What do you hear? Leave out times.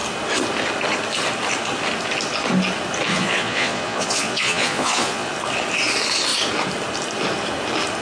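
Close-miked chewing and mouth smacking of two people eating by hand, with many sharp, wet clicks at irregular intervals.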